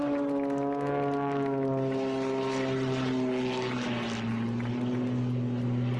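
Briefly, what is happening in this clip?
Extra 330 aerobatic plane's piston engine and propeller running at high power during a display.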